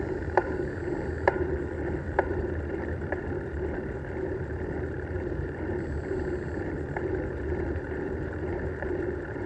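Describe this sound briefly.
Bicycle riding along a paved road, heard from a bike-mounted camera: a steady rumble of tyres and wind on the microphone.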